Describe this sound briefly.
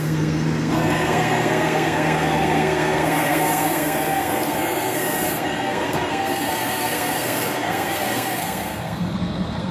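Metal lathe running while a twist drill in the tailstock bores into a spinning steel workpiece: a steady machine drone with the rasp of the cut.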